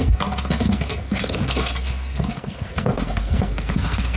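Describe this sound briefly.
Hands handling a Wasser shallow-well water pump packed in its cardboard box with styrofoam blocks: irregular knocks, taps and rubbing of plastic, cardboard and foam as the pump is pushed and tugged to lift it out.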